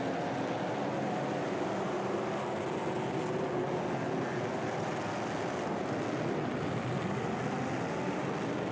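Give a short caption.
Several demolition-derby car engines revving at once, their pitches rising and falling over one another in a continuous loud din.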